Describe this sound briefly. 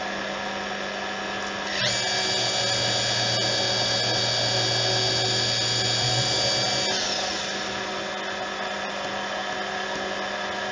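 Metal lathe running, with a steady machine whine, while a cutting tool cuts a spinning metal workpiece.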